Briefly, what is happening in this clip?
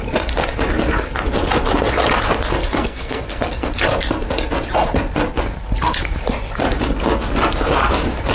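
A person biting and chewing mouthfuls of frozen shaved ice, with a dense run of crisp crunches and crackles.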